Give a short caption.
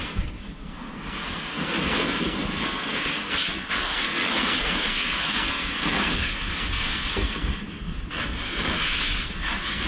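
Strong gusting wind buffeting the microphone: a rushing noise with a deep rumble, swelling and easing in gusts.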